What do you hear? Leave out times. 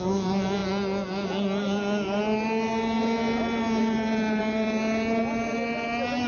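Gasoline RC speedboat's two-stroke engine running at high speed with a high, buzzing whine.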